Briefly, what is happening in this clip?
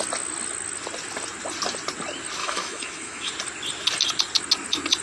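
A dog splashing through shallow river water as it comes out of its swim.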